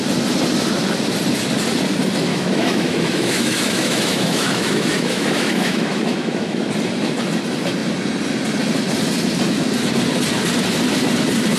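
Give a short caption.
A mixed freight train's cars rolling past close by: a steady rumble of steel wheels on rail, with scattered clicks and clanks.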